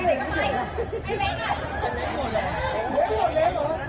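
Several people talking and calling out over one another: the chatter of players and spectators along the sideline of a football match.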